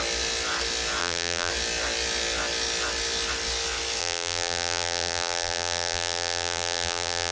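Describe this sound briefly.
Electric dog grooming clippers running steadily, shaving through a dog's heavily matted coat.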